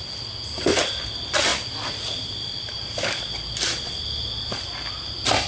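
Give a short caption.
A long-handled digging tool's metal blade scraping and scooping into packed dirt, about six strokes at uneven intervals.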